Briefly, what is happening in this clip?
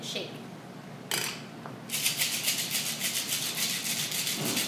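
Scattered clinks of ice and glass.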